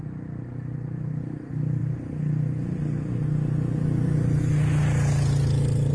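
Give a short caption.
Motorcycle engine running with a steady low hum that grows louder.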